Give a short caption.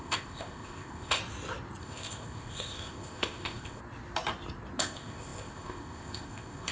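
Metal spoons and forks clinking and scraping against ceramic plates: a dozen or so irregular, sharp clinks over a quiet room.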